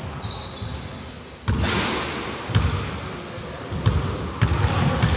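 Basketball bouncing on a hard indoor court during play, a few irregular thuds, mixed with short high squeaks typical of sneakers on the floor.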